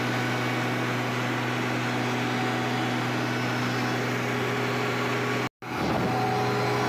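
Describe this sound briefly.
Greaves Cotton 500 kVA 12-cylinder diesel engine running loud and steady at a constant speed on a load test, a deep unchanging hum with a low drone.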